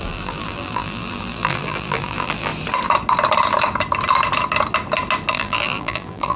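A glass of iced lemon-lime soda held close to the microphone, fizzing and crackling, with ice clinking against the glass. From about two and a half seconds in it becomes a dense run of small, irregular pops and clicks.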